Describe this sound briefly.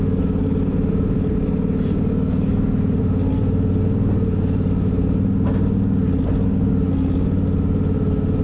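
Engine of an AGI auger starting up and running steadily at throttle, driving the auger that moves the fertilizer blend.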